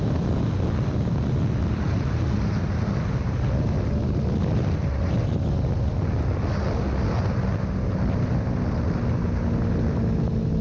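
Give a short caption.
Yamaha R3 sport bike with a full exhaust slowing down from high speed, its parallel-twin engine running under heavy wind rush on the camera microphone.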